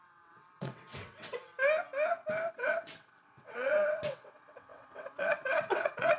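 Two men laughing heartily in rapid ha-ha pulses, starting about half a second in, easing briefly around the middle, then building up again.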